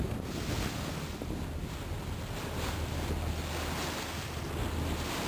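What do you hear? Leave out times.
Wind buffeting the microphone and sea water rushing and splashing past the hull of a power boat under way, in repeated swells, with a low steady hum underneath.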